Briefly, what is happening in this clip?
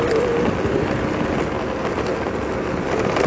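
Street traffic noise with wind buffeting the microphone. A thin, wavering whine comes and goes over it.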